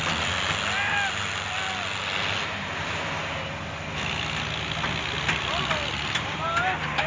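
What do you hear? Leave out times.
Diesel engines of a tractor and an excavator running steadily, with people shouting over them.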